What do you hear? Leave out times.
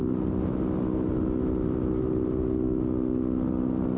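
Honda MetRuck scooter's small engine running at a steady cruising speed, a constant droning note with no revving, heard from a helmet-mounted camera with wind rumbling over the microphone.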